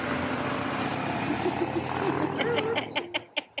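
A road vehicle going past, its engine and tyre noise steady for about three seconds and then dropping away, with a few spoken words near the end.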